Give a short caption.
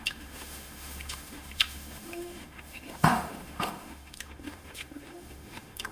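Close-up chewing and biting of raw fruit pieces in rujak sauce, with wet mouth sounds and small scattered clicks of a metal spoon and fork against an earthenware bowl.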